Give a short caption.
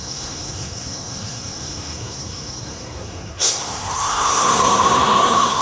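The napkin-and-KNSU fuse of a homemade 1/2-inch PVC rocket motor sputters faintly.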